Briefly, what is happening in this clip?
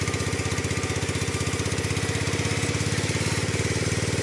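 Sawmill band saw ripping a squared teak log lengthwise, with its drive engine running steadily under the cut.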